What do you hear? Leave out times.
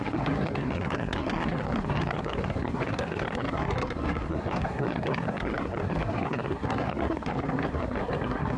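Wind buffeting the microphone while riding in an open-sided amphibious duck boat driving on land, with the vehicle's engine and tyres running steadily underneath.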